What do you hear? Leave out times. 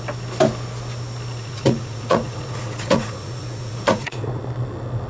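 Irregular sharp taps and clicks, about eight of them spaced unevenly, over a steady low hum.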